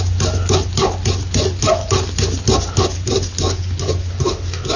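Large flat-blade screwdriver turning a brass needle seat down into a tractor carburetor's top casting: faint, even clicks and scrapes about four or five a second, thinning out near the end.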